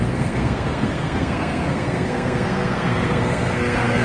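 Steady city street traffic: car engines and tyres rumbling, a little louder near the end as a car passes close by.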